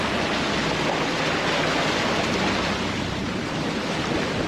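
Steady, loud rushing of wind on the microphone and sea water around a fishing boat, with a low hum from the boat's engine underneath.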